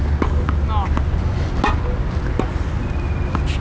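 A tennis ball is struck by a racket: one sharp, clean hit about two seconds in, a drop shot volley at the net. A few much fainter ball taps come before and after it.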